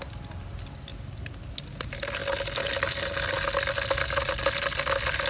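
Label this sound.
frying oil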